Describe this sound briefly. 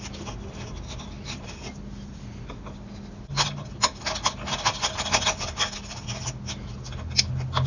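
Quick back-and-forth scraping of a slim hand file against the wood of an old handsaw handle, working out the slot for the blade.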